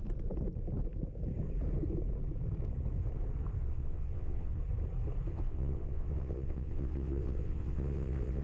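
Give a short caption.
Mountain bike descending a rough dirt forest trail, heard from a camera mounted on the bike: constant loud wind buffeting on the microphone over tyre rumble, with frequent rattles and knocks as the bike crosses roots and stones.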